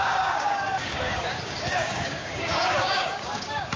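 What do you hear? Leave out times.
Din of volleyball play in a large, crowded sports hall.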